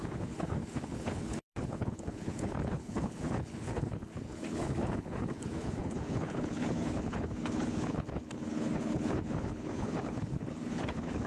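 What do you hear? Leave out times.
Strong wind buffeting the microphone over waves and spray rushing past a sailing yacht's hull in rough water.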